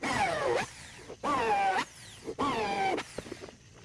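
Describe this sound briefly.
Cordless drill working into a wooden boat's planking and frames in about six short runs. The motor's pitch falls during each run as it loads up in the wood.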